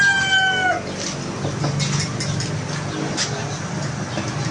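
A rooster crows, its long call falling slightly in pitch and ending about a second in. A steady low hum carries on underneath.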